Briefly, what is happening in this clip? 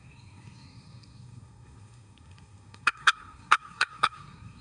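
Turkey call being run to strike a gobbler: short sharp notes, singly and in pairs.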